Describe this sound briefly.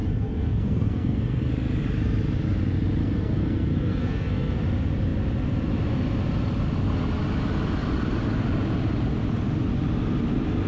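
Motorcycle engine running steadily at low speed: the Suzuki V-Strom 650 XT's 645 cc V-twin, with faint rises and falls in pitch as the throttle changes, among a line of other motorcycles.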